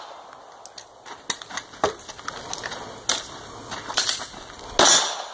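A single loud handgun shot about five seconds in, with a ringing tail, fired during a timed run at shape targets. It is preceded by several fainter sharp clicks and knocks.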